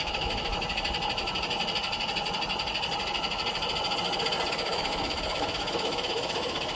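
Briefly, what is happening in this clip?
Gauge One live-steam locomotive running past with its train.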